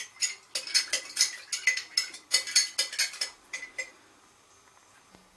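A metal spoon clinking and scraping against a metal pot and jar while food is dished out, a rapid run of ringing clinks for about four seconds that then stops.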